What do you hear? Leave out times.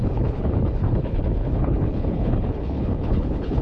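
Passenger train running along the track: a steady rumble of the rail cars in motion.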